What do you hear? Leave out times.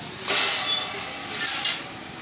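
Street traffic, with motor scooters and an auto-rickshaw passing close.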